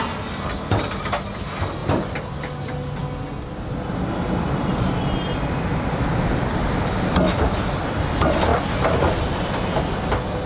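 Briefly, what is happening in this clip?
Electric tram rolling past at low speed, its steel wheels knocking and clattering irregularly over the joints of a portable crossover bolted on top of the existing track, with a steady running rumble underneath.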